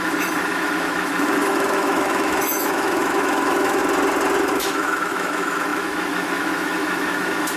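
Vertical milling machine running with a boring head cutting the aluminium combustion chamber of a Harley-Davidson panhead cylinder head: a steady machine hum and cutting noise with a few brief clicks.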